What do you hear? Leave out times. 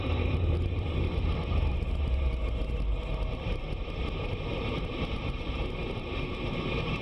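Steady drone of a vehicle on the move, heard from inside the cab: engine and road noise.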